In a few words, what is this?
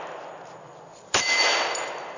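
pistol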